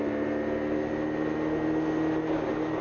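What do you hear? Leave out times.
Speedboat's outboard motor running under way.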